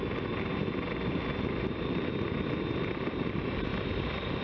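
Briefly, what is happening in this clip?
Hexacopter's six brushless electric motors and propellers whirring steadily in flight, heard from the craft's own onboard camera. The whine drifts slightly in pitch as the throttle changes.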